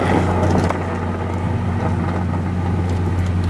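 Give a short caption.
Car running along a snowy road, heard from inside the cabin: steady engine and tyre noise.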